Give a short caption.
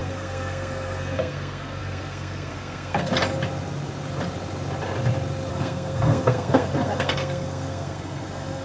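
JCB 3DX backhoe loader's diesel engine running steadily while the backhoe bucket digs into soil, with repeated knocks and scrapes from the bucket and its linkage scattered through.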